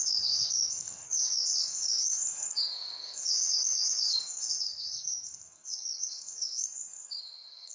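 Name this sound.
bird song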